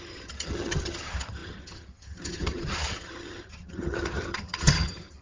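Rustling and crunching movement with sharp metallic clicks and rattles against a galvanised wire-mesh aviary panel. The loudest is a single knock about four and a half seconds in.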